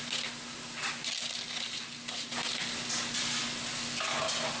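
A metal spoon scraping and tapping frozen grated coconut out of a container into a pan, a string of light clicks and scrapes, with a louder scraping rustle near the end. A steady low hum runs underneath.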